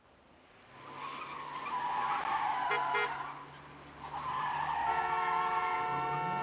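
A car swelling past with a screech of tyres, then a car horn sounding steadily for nearly three seconds near the end.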